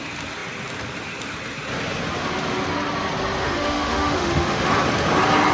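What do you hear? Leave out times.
O gauge three-rail model train rolling past.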